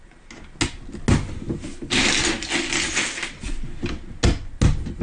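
Lego bricks clicking as pieces are pressed onto a model: several sharp plastic clicks, the loudest about a second in, with a stretch of plastic rattling and rustling in the middle.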